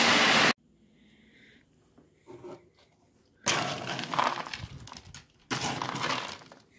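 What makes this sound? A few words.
dog kibble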